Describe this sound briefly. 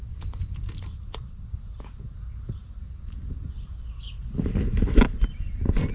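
Steady high-pitched insect drone over a low rumble of wind on the microphone, with a few light clicks.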